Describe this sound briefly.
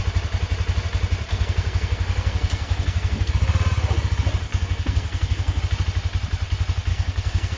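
Honda Dominator dual-sport motorcycle's single-cylinder engine running at a steady low idle.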